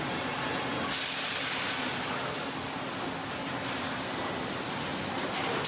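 Sawmill machinery running loudly: a steady mechanical din from the head rig, log carriage and conveyors. A harsher hiss sets in about half a second in and lasts a few seconds, then comes back briefly near the end.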